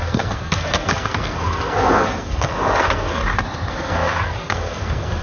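Skateboard wheels rolling over a concrete pool bowl: a steady rumble with many small clicks, and one sharp clack just before the end.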